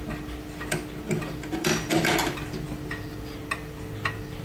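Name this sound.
pendulum clock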